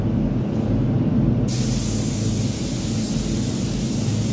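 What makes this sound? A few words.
spray gun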